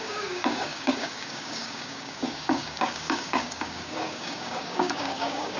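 A spoon stirring eggs into tomato sauce in a nonstick frying pan: light taps and scrapes of the spoon against the pan, several in quick succession around two and a half to three and a half seconds in, over a faint sizzle.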